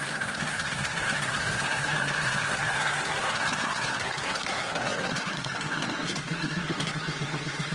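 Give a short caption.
Miniature steam locomotive hauling a passenger train past, its exhaust beating in a fast, even rhythm over the wheels running on the track.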